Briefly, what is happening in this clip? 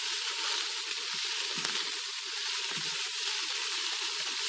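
Chopped amaranth greens with onion and garlic sizzling in hot oil in an electric multi-cooker pot.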